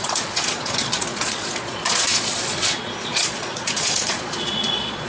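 Stiff plastic sheet crinkling and rustling in irregular bursts as hands roll and press a date mixture inside it, loudest a little over one and a half seconds in.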